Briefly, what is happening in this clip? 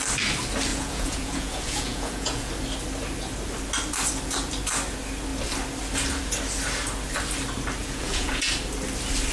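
Close-miked eating sounds of fried chicken and rice being eaten by hand: scattered sharp clicks and smacks from chewing, tearing the meat, and fingers on a steel plate, over a steady low hum.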